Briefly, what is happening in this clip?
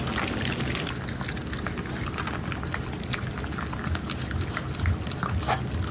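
Dogs eating salmon steak from bowls: faint, quick wet chewing and licking clicks throughout, their tongues working over the near-empty bowls.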